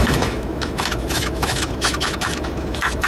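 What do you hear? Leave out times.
Kitchen knife chopping a green apple on a wooden cutting board.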